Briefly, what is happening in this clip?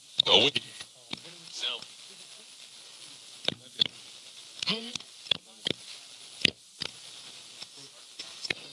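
Paranormal Systems MiniBox Plus AM ghost box sweeping the radio band.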